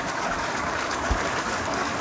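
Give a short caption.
Bullock carts racing along a tarmac road: a steady rushing rumble of cart wheels and hooves, with a few short high calls.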